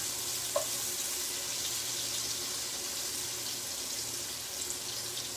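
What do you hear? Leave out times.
Mushrooms sizzling in oil in a frying pan, a steady hiss that eases slightly.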